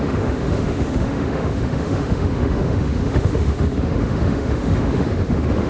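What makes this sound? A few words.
motorboat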